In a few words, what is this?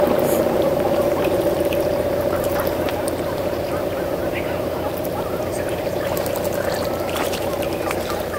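duck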